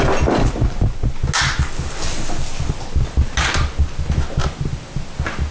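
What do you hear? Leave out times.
Hand-tool work on the metal handlebar controls of a snow blower: sharp knocks and clanks of a screwdriver on metal in three clusters.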